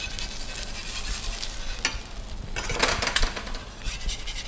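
Metal spatulas scraping across a flat-top griddle as they slide under a fried egg, over the sizzle of frying; the scraping is loudest about three seconds in.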